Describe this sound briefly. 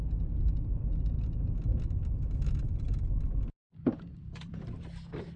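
Pickup truck driving slowly over a sandy dirt road, heard from inside the cab: a steady low rumble with small rattles and ticks.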